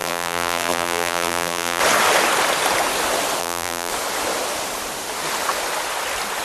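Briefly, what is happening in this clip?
Ocean waves washing in and receding in slow swells of surf.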